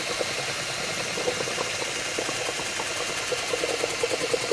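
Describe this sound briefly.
Handheld drill running a mixing paddle through a bucket of water-based epoxy primer at moderate speed.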